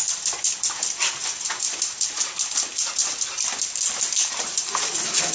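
A dog's claws clicking rapidly and lightly on a hard tiled floor as it moves about, several clicks a second.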